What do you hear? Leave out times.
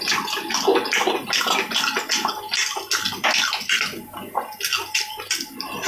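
Close-up wet mouth sounds of chewing and sucking on soft braised pork large intestine.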